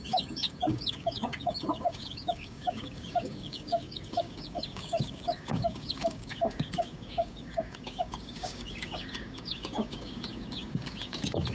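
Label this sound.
chicken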